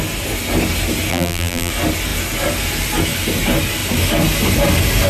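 Andrew Barclay 0-6-0 saddle tank steam locomotive on the move, heard from inside its cab: a low rumble with hissing steam and a regular rhythmic beat that grows clearer from about halfway in.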